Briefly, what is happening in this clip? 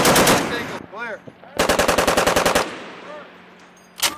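M2 .50-calibre heavy machine gun firing fully automatic.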